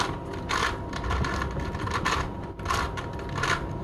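Plastic Crazy 3x3x3 Mercury puzzle cube being turned by hand: a faint, irregular run of quick clicks and clacks as its layers are twisted through a sequence of moves.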